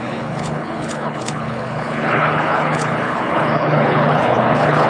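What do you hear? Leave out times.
Propeller drone of a close formation of piston-engined warbirds: an Avro Lancaster's four Rolls-Royce Merlin engines with a Hawker Hurricane and a Supermarine Spitfire.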